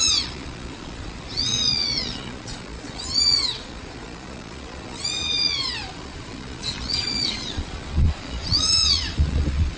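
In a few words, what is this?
kitten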